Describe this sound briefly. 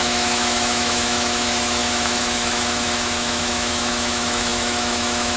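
Steady electrical mains hum, a low buzz of several even tones, over a faint steady hiss: the recording's noise floor, with no cooking sizzle to be heard.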